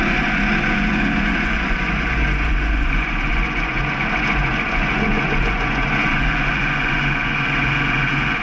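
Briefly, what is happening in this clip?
Mercury Racing 225 ProMax V6 two-stroke outboard running at high speed, with wind and water rush.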